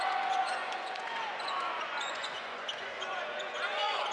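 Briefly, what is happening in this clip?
Live basketball game heard from the arena stands: crowd chatter and voices echoing through the hall, with the ball bouncing on the hardwood court and scattered sharp knocks.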